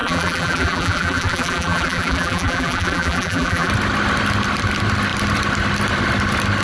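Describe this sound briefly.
Small 150 cc Yamaha motorcycle engine running steadily at highway cruising speed, heard from on board with wind noise.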